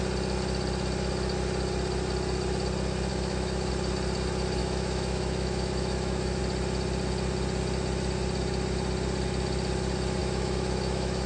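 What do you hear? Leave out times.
1965 generator's engine running steadily on a mix of compressed hydrogen and oxyhydrogen (HHO) gas.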